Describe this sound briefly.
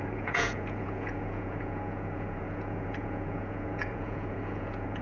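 A few light clicks and taps over a steady low hum.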